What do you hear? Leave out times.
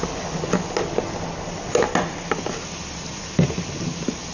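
Beef stew meat sizzling faintly in a pan.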